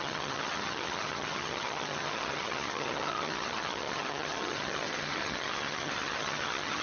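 Steady rushing of Awamata Falls and the shallow river below it, water pouring over rock, an even hiss with no pauses.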